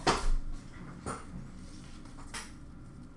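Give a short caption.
Hockey card pack wrapper crinkling as it is torn open.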